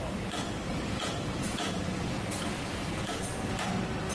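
Hand hammer striking steel tooling on a press, about seven sharp metal-on-metal blows at a steady pace, roughly one every two-thirds of a second, over a steady low hum of factory machinery.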